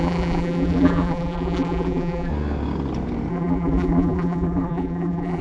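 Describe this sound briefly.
IAME KA100 100cc two-stroke kart engine revving up and down as the kart is driven.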